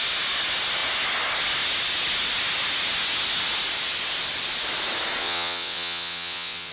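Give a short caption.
Rebuilt Bulleid West Country class steam locomotive 34046 'Braunton' gives one short whistle.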